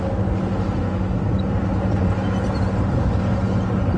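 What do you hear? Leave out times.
Crawler bulldozer diesel engines running steadily under load while pushing dirt, the engine note shifting up and down a few times.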